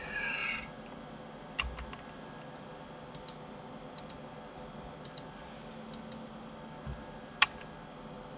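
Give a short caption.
Computer keyboard keys and mouse buttons clicking at irregular intervals, a dozen or so separate clicks.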